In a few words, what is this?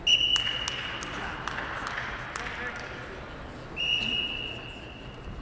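whistle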